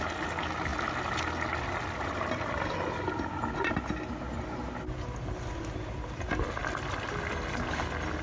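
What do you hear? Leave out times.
Pot of fish, vegetables and broth simmering on the fire, bubbling steadily.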